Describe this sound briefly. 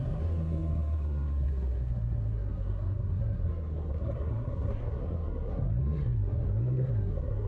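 Touring motorcycle engine running under way, its pitch rising and falling over and over as the bike speeds up, slows and changes gear, over a steady rush of road and wind noise.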